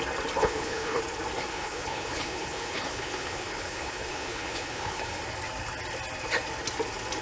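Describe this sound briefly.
Bathroom tap running steadily as cold water is splashed onto the face to rinse off shaving lather.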